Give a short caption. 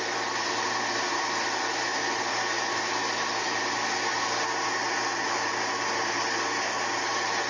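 Small automatic soymilk-making machine running: a steady machine hum with several held tones over a constant hiss.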